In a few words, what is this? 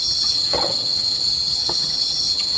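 crickets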